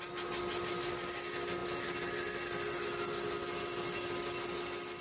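Rikon 14-inch bandsaw running and cutting half-inch plywood: a steady, loud whir with a hum, falling away at the very end.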